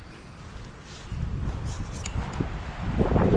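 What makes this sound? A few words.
wind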